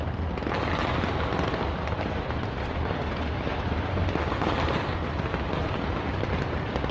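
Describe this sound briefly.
New Year fireworks fired from the Taipei 101 skyscraper: a continuous dense crackle of bursts with repeated louder surges.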